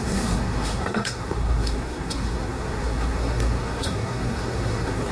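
Close-up eating sounds, chewing and mouth clicks and smacks, while eating fish soup and fried tuna. There are a few short sharp clicks, the loudest cluster a little over half a second in, over a steady low hum.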